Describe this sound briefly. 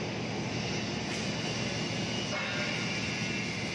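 A 2-ton welding positioner's electric gear motor and gear drive running steadily as they tilt the worktable, with a continuous mechanical noise.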